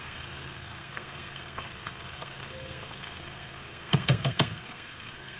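Food sizzling steadily in a pan on the stove, with four quick knocks about four seconds in as a utensil is tapped against the cookware.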